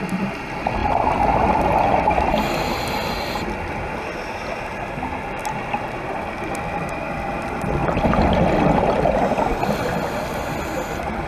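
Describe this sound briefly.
Scuba diver breathing through a regulator, heard underwater.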